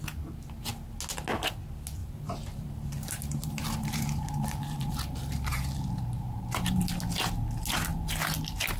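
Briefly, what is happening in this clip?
Thick slime being tipped out, poked and squished.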